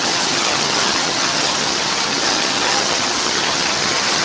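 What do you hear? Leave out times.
Heavy rain pouring down, a steady dense rush of water.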